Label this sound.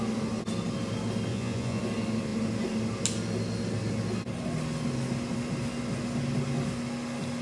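machine hum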